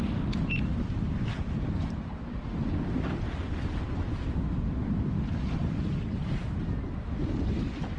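Wind buffeting the microphone on the deck of a sailboat under way, a steady gusty rumble over the wash of the sea.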